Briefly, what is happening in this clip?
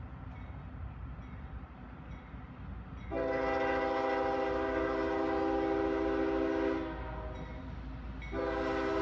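Freight diesel locomotive's multi-chime air horn sounding a long, a short and a long blast at a grade crossing, over the rising rumble of the approaching train.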